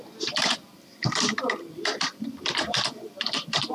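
Computer keyboard typing: a faint run of short, separate key clicks at an uneven pace, about a dozen keystrokes.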